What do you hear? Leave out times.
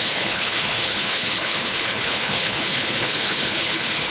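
Refractory gunning nozzle spraying castable mix on a jet of compressed air: a loud, steady hiss that runs without a break, with a faint steady mechanical hum beneath it.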